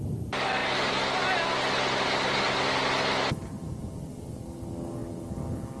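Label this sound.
airplane engine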